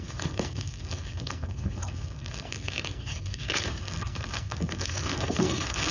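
Clear plastic shrink-wrap being torn and peeled off a product box, crinkling and crackling, with a sharper rip just before four seconds in.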